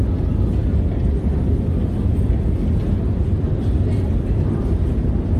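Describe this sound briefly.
A long metro escalator running in its tunnel: a steady, loud, low rumble with no breaks.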